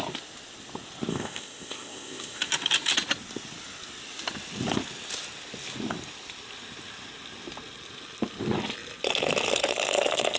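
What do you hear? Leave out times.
Pots and utensils knocking and clinking.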